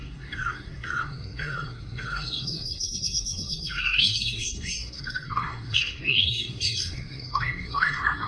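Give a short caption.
Several songbirds chirping and whistling in quick overlapping phrases, with a couple of longer buzzy trills, over a steady high-pitched hum.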